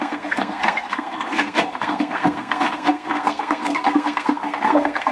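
A Haflinger horse eating feed from a plastic bucket: many quick, irregular crunches and chewing noises as her muzzle works in the bucket.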